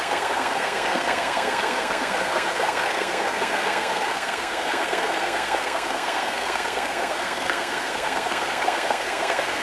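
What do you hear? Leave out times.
Steady rush of a cascading mountain stream.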